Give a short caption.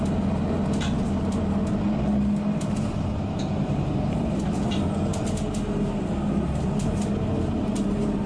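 Interior running noise of a 2012 Mercedes-Benz Citaro Facelift G articulated bus with Voith automatic gearbox, heard from a passenger seat: a steady engine hum and road rumble while driving, with scattered light rattles and clicks.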